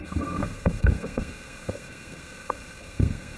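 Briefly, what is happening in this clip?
Surface water sloshing and slapping against a waterproof camera housing mounted on a wooden speargun, heard as irregular low thumps and splashy knocks with a few sharper clicks.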